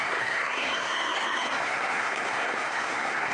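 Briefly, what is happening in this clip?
Studio audience applauding.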